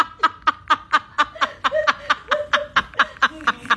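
A person laughing: a long, unbroken run of quick snickering laughs at about four a second.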